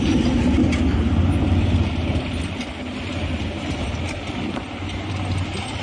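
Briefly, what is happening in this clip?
Road traffic passing close by: motorcycle and vehicle engines running with a steady low rumble.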